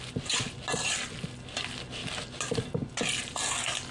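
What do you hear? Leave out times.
A moist tourtière filling of mashed potato, minced seitan and mushrooms being mixed by hand in a stainless steel bowl.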